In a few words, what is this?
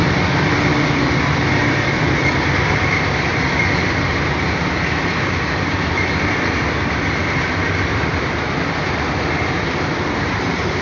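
freight train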